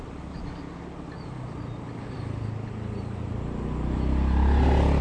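A motor vehicle's engine drawing near, its low steady hum growing louder from about one and a half seconds in and loudest near the end.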